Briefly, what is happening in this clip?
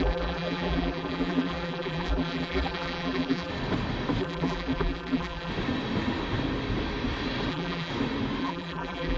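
Freight train cars rolling past at close range: steady noise of steel wheels on the rails, with no break across the whole stretch.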